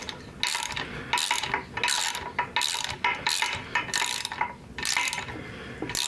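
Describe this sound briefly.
Hand ratchet wrench clicking while tightening bolts behind an axle hub flange.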